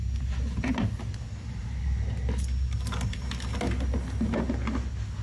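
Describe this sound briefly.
Scattered light clicks and taps over a steady low hum.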